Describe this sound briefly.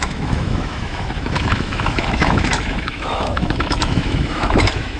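Mountain bike riding down a wet trail: steady wind and tyre noise, with frequent sharp clicks and rattles from the bike over the rough ground.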